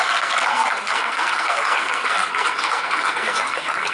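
Audience applauding, with a couple of voices cheering in the first second.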